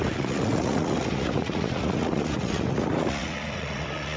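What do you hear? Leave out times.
Diesel tractor engine working hard under load, pulling a trolley heaped with soil.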